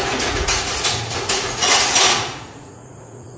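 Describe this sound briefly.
Hands pressing and spreading pizza dough in a metal frying pan. There are two light knocks of the pan with a brief ring.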